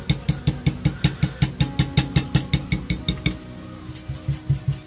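A dry stencil brush pouncing acrylic paint onto a glass jar through a stencil: quick, regular taps at about five or six a second, with a short break about three and a half seconds in before the tapping starts again.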